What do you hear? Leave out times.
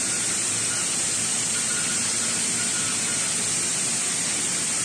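Bottle-cap compression molding machinery running: a steady, loud, high-pitched hiss with no distinct strokes or beats.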